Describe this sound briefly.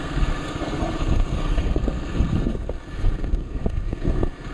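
Wind buffeting the microphone, with low voices of a group and scattered sharp knocks.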